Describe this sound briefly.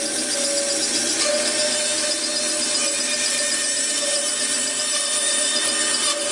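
Bandsaw running, its blade nibbling out the waste between dovetail tails in a cedar board: a steady whir with a fixed hum and the noise of the cut.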